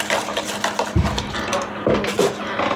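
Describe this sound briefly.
Plastic blister packaging of a diecast car crinkling and clicking as it is handled and opened.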